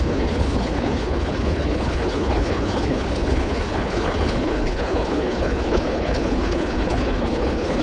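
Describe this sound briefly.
Freight cars of a Union Pacific train (centerbeam lumber flatcars, tank cars and boxcars) rolling steadily past through a grade crossing. The steady rumble is loud, with the clickety-clack of the wheels over the rail joints.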